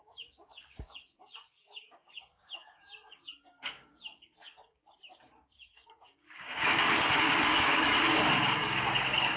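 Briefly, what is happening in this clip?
A chicken clucking in a quick series of short calls.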